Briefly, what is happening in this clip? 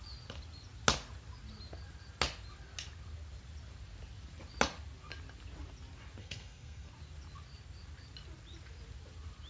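A machete chopping and splitting bamboo sticks.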